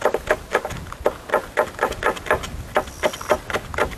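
Kitchen knife chopping fresh herbs (green onion and dill) on a plastic cutting board: a steady run of quick knocks, about four a second.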